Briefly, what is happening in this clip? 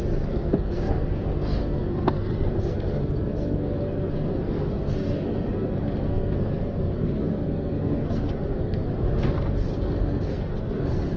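Cab interior of a MAN tractor-trailer truck cruising on a highway: a steady diesel engine drone under tyre and road noise.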